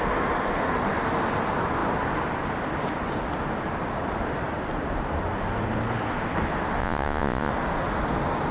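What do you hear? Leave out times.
Boeing 737 jet engines running as the airliner lands and rolls out along the runway.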